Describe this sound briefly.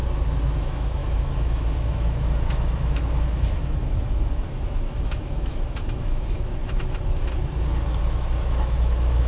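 Semi-truck engine and tyre rumble heard from inside the cab while driving at highway speed: a steady deep drone.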